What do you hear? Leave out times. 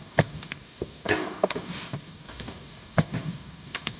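Plastic chess pieces picked up and set down on a roll-up board on a wooden table, with chess clock buttons struck between moves.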